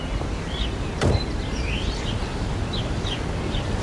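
Small birds chirping over a quiet outdoor background, with one sharp knock about a second in.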